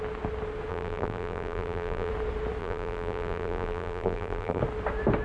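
Steady hum and hiss of an old optical film soundtrack. About four seconds in, a run of short, sharp knocks and taps begins and grows busier toward the end.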